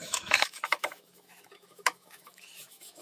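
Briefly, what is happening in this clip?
Scattered light clicks and clinks of hands and tools working on a washing machine's clutch-assembly base.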